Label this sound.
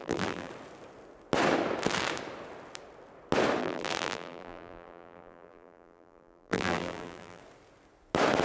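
firework battery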